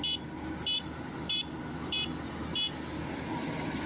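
Kubota DC93 combine harvester's warning beeper sounding five short beeps, about every two-thirds of a second, stopping about three seconds in, over the harvester's diesel engine running steadily.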